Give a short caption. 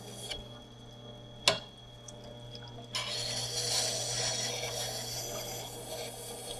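Tormek-type wet grinder's motor humming while the steel edge of a radius-edge skew chisel grinds against the wet stone with a scraping hiss.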